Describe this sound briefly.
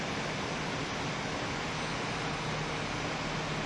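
Steady running noise inside a Kiha 75 diesel railcar between stations: an even rush of wheel and rail noise with a low, steady engine hum underneath.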